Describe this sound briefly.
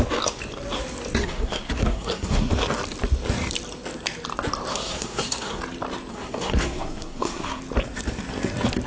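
Close-miked eating sounds of two people chewing and biting mouthfuls of rice with sardines and quail eggs in sambal, eaten by hand: wet chewing with crunching and a few sharper clicks.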